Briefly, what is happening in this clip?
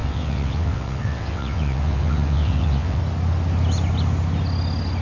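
Songbirds chirping and calling in scattered short notes over open ground, with a steady low hum underneath.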